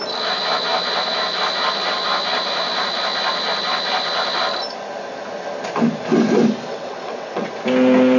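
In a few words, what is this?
CNC spindle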